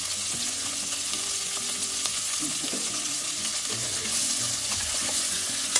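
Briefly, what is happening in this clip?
Chicken pieces sizzling as they fry in chicken fat in a stainless steel pot. A spatula stirs and turns them, scraping and clicking against the pot.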